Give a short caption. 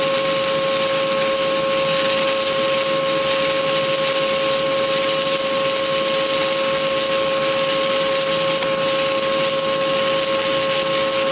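Stick-welding arc of an ESAB OK 48.00 7018 2.5 mm electrode burning steadily on an open root pass: a continuous even hiss and crackle, with a steady hum underneath.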